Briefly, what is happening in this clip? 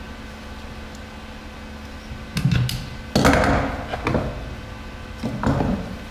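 Hand wire brush scrubbing a fresh weld on a small metal piece clamped in a bench vise.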